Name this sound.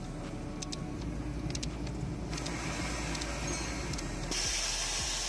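socket wrench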